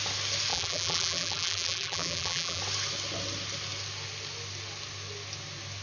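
Garlic frying in hot oil with fenugreek seeds in a pan for a tempering: a steady sizzle that slowly dies down as the oil cools around the garlic.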